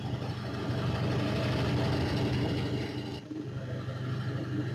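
Van engine running as the van drives past, growing louder over the first two seconds, then dropping abruptly about three and a half seconds in to a quieter, steadier engine sound as the van pulls away.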